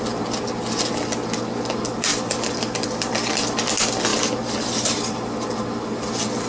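Light clicks and rustles of small items and packaging being handled and opened by hand, with two sharper clicks about two and three and a half seconds in.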